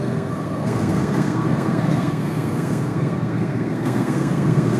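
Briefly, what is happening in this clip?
Steady low roar of a glassblowing workshop's gas-fired furnace and fans running.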